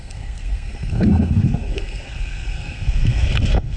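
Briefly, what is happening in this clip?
Heard underwater: a sailing catamaran's hull and propeller passing close overhead, churning the water in a loud low rumble.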